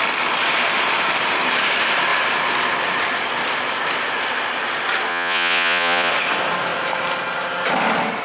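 Amada HA250W hydraulic horizontal band saw running, its blade just set back to a higher speed, with a steady machine noise. Two short, louder, harsh bursts come about five and a half and seven and a half seconds in, and after them the noise drops.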